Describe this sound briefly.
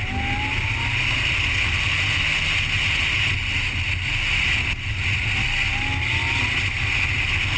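Onboard sound of a car engine on an autocross run: a steady low rumble.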